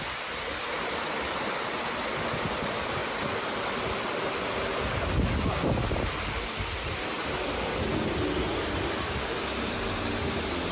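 Waterfall running: a steady rush of water falling down a rocky stream cascade. A few low rumbles of wind or handling noise on the microphone come about five seconds in.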